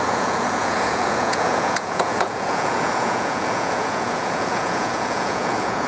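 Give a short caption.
Propane torch flame hissing steadily while heating an aluminum hull to melt aluminum brazing rod into pinholes.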